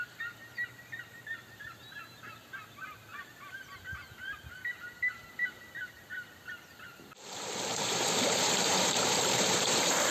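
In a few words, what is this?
birds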